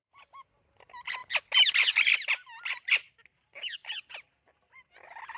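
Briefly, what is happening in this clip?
Orange-winged Amazon parrot screaming.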